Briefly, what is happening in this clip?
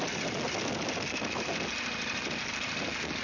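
Ural motorcycle's flat-twin engine running loudly and steadily while the bike rides slowly, its note shifting a little now and then.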